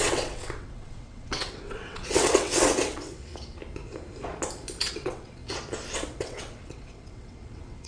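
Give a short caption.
Jjapaghetti noodles being slurped and chewed close to the microphone. Loud wet slurps come in bouts.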